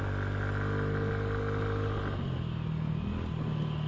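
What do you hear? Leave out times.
Engine of a 2007 Kymco 250cc single-cylinder four-stroke scooter running under way.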